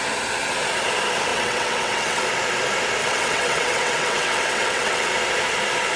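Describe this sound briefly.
Hair dryer blowing steadily on a wet dog: rushing air over a steady motor whine.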